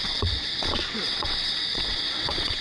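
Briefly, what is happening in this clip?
Footsteps crunching irregularly through dry leaf litter on a forest floor.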